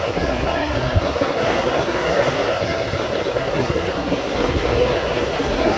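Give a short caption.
Ocean surf washing and breaking on a beach, a steady rushing noise, with strong wind buffeting the microphone.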